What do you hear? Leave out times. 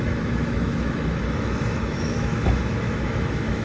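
Heavy diesel machinery running steadily, with three loud knocks.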